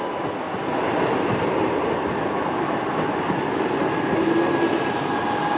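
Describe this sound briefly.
NSB Class 73 electric multiple unit rolling slowly into the station and past, its running gear rumbling.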